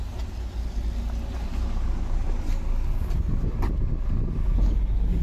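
Articulated city bus's engine running steadily while it waits at a stop. A sharp click about three and a half seconds in as the door-open button is pressed.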